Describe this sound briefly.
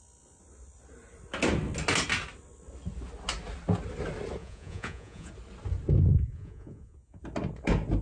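Irregular knocks and clunks of things being handled around a boiler cabinet, with quiet stretches between.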